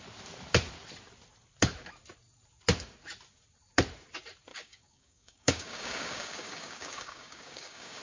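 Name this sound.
wood chopping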